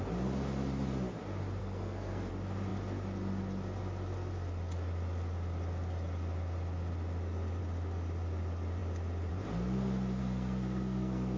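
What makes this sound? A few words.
aircraft engine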